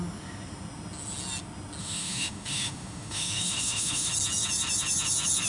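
Electric nail drill with a flat-top carbide bit filing an acrylic nail: a steady high motor whine with a rasp that comes and goes, settling about halfway in into quick strokes of about four a second.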